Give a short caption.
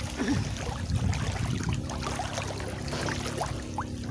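Sea water sloshing and splashing around a person wading through shallow water, with a low steady hum underneath.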